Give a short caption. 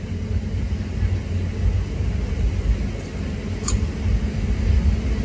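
A metal spoon clinks sharply against a bowl a few times as it scoops a yogurt mixture. Underneath runs a constant, fluctuating low rumble.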